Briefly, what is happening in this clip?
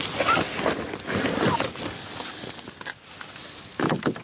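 Handling noise as portable radio gear is unpacked and set up: rustling of fabric and cables, with scattered clicks and knocks.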